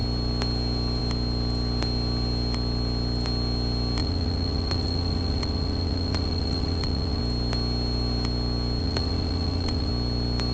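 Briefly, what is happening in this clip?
Steady low hum and hiss of a single-engine light aircraft's cockpit, heard through the intercom audio feed.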